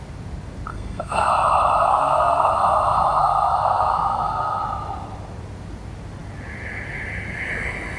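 A woman breathing deeply and audibly while holding a stretch: one long, loud breath lasting about four seconds, then a shorter, softer breath about two seconds later.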